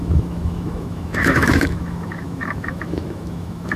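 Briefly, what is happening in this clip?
Irregular light clicks and taps from a fishing reel and tackle as a carp is played.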